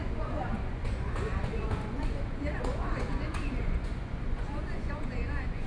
XinXing Park, Taipei City - Morning in the park
Morning in the park, Traffic Sound, Environmental sounds, Birdsong, A group of elderly people chatting
Binaural recordings
Taipei City, Taiwan, 27 February 2014